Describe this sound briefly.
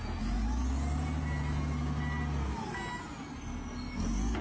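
Heavy diesel engines of a loaded dump truck and a Shantui wheel loader working hard together under load as the loader pushes the truck uphill. The engine note swells and drops over and over, with a few sharp knocks in between.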